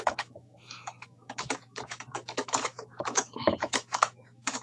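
Computer keyboard typing: quick, irregular keystroke clicks, with a short pause about a second in.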